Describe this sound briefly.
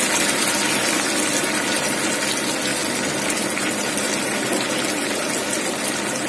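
Tamarind water poured into a hot kadai of onion-tomato masala, the liquid gushing and bubbling in the pan, the noise fading steadily as it settles.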